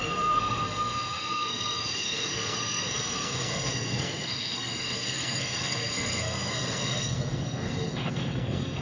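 MARC commuter train's bilevel passenger cars rolling past at close range, the wheels squealing with several steady high-pitched tones over the running noise. The squeal and the loudness drop about seven and a half seconds in as the last car clears.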